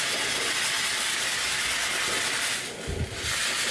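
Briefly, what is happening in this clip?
Continuous fast scrubbing of wet, soapy ceramic floor tiles and grout by hand, working at stains.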